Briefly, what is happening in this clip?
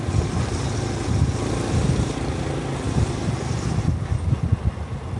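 Honda 125cc single-cylinder Cub motorcycle engine running on the move, its pitch rising and falling with the throttle, with wind rumbling over the microphone.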